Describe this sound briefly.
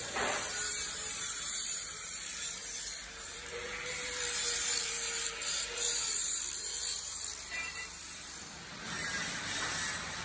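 Steel-fabrication workshop noise: a power tool runs steadily with a faint whine, with a few sharp metal clicks and knocks.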